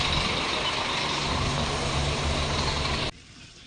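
Heavy truck and bus engines idling in a steady low drone, which cuts off suddenly about three seconds in.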